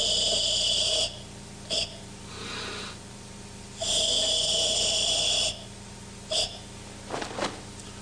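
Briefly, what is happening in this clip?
Karate practitioner's forceful ibuki tension breathing: three long, loud, hissing exhalations forced out through a tightened throat, each ended by a short sharp huff. Quieter inhalations come in between.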